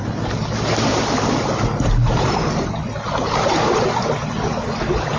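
Wind buffeting the microphone over the wash of sea waves, with a low steady hum underneath and a single thump about two seconds in.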